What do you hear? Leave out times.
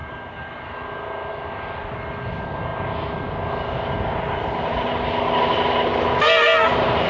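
Victorian Railways diesel-electric rail motor 58RM approaching and passing. The rumble of its diesel engine and wheels grows steadily louder.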